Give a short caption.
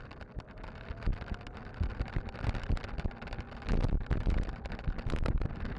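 Wind buffeting the microphone of a camera moving along a paved path, with a steady rumble and frequent knocks and rattles from bumps in the path.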